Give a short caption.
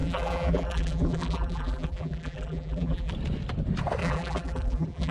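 Wind buffeting the microphone on a fishing boat, a steady low rumble, with a few brief splashing or knocking sounds from handling on the boat.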